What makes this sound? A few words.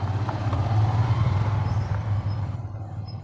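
motorcycle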